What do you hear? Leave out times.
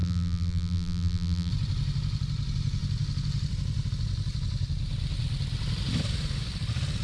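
Motorcycle engine running steadily at low speed on a rough dirt track, heard from the rider's own bike along with wind noise.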